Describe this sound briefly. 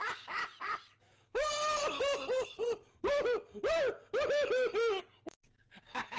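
Loud, rapid pulsing laughter in about eight bouts separated by short breaks.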